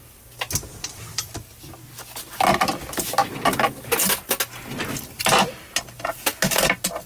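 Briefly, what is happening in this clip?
Clicks and clatter of wooden-handled blending brushes and a Distress Ink pad being picked up and set down on a craft mat.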